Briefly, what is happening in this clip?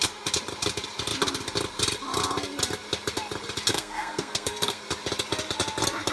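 Air Crazy hot-air popcorn maker running: its fan and motor give a steady hum under dense, rapid popping of kernels as the popped corn blows out of the chute.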